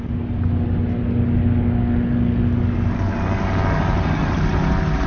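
Steady engine drone, its pitch shifting and thickening about three seconds in.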